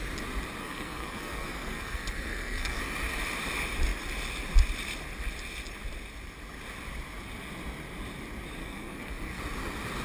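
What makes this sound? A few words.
ocean surf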